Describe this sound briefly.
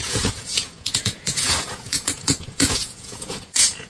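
Light, irregular clicks and scraping taps of a 3D-printed PLA bottom cap being pressed and worked onto a plastic balm container by hand.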